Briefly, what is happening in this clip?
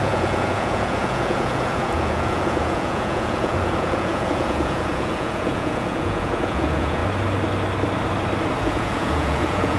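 Diesel semi-truck tractor engine running steadily at low speed, a continuous low rumble.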